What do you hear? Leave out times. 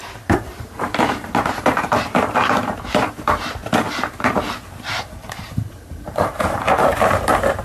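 Grooming brush stroking through a cat's fur.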